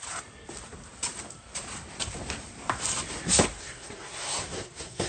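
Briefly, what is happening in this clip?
Footsteps and light, irregular knocks and scuffs on a concrete garage floor.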